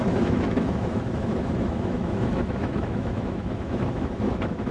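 Strong wind buffeting the microphone: a loud, steady, rumbling rush.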